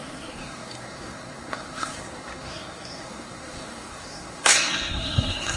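A .22 Sussex Armoury Jackal spring-piston air rifle fired once near the end: a single sharp crack followed by a ringing tone that lasts about a second.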